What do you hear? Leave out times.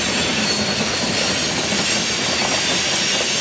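Freight train of open-top hopper cars rolling past close by: a steady, loud rolling rumble of steel wheels on rail, with high-pitched wheel squeals whining and drifting in pitch over it.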